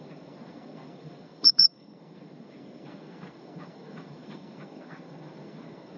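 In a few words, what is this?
dog whistle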